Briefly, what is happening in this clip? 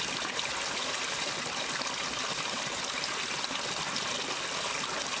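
Water pouring from a bamboo pipe and splashing into a shallow mud pond, a steady trickling gush.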